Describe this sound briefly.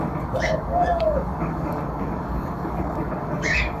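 A dove cooing.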